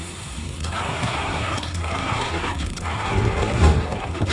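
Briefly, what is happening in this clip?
A boat motor runs with a steady low hum.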